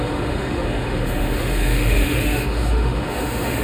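Wood lathe running with a steady hum while a half-inch spindle gouge cuts coves into the spinning wood. The cut makes a hissing, shaving sound that swells about a second in and again near the end.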